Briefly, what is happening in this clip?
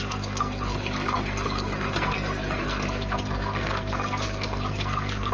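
Aquarium filter running: water trickling and splashing into the tank as a fine, steady crackle over a constant low electric hum from the pump.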